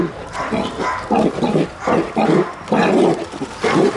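Jindo dogs barking in quick, uneven bursts, several a second, as they attack a wild boar.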